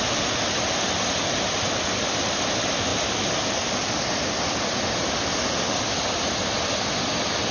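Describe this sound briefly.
Rain-swollen mountain stream flowing powerfully over rocks and small waterfalls: a steady rush of water.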